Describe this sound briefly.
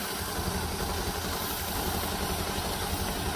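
Heavy tractor truck engine running steadily, a constant drone with no breaks.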